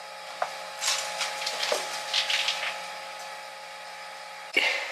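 Rustling and scraping among clutter, with a few light clicks, over a steady low hum. A sudden loud knock comes near the end.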